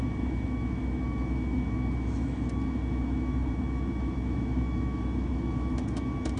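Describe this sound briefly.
Steady cabin noise of a Boeing 737 MAX 8-200 in flight: a constant rumble of its CFM LEAP-1B turbofans and the passing air, heard from inside the cabin, with a few steady high tones over it.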